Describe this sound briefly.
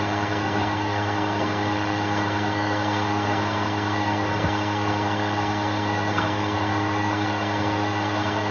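Steady electrical mains hum on the recording, a fixed buzzy tone with no change, with a few faint ticks.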